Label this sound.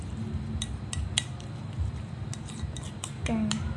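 spoon and bowl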